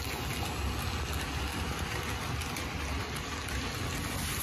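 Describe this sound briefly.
HO scale model train running past.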